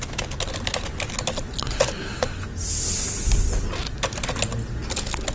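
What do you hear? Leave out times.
Typing on a computer keyboard: a run of irregular keystrokes.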